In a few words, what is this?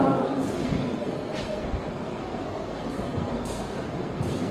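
censer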